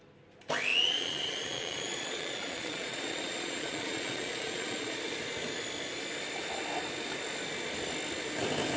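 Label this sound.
hand mixer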